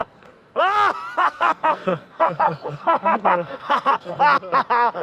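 A man laughing heartily: one long rising-and-falling 'ha' about a second in, then a fast run of short 'ha-ha' bursts, several a second.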